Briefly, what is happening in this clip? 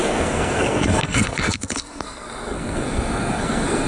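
Fast river water rushing over rocks, with wind buffeting the microphone in a low rumble. Scattered knocks from handling, and the sound drops out briefly a few times.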